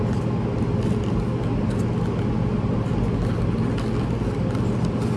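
Steady low background hum, with faint light taps and rustles of small cardboard product boxes being handled.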